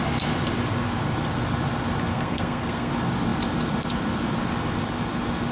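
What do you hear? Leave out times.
A carving knife whittling a small wooden figure, giving a few faint, sharp clicks as the blade slices off chips, over a steady low background hum.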